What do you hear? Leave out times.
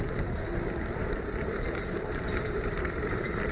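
Steady rush of wind and road noise on a keycam mounted on a Brompton folding bike being ridden at race speed.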